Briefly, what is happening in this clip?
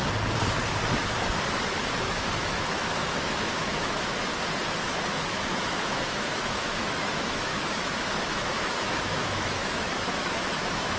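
Creek rushing over rocks, a steady, even hiss of running water.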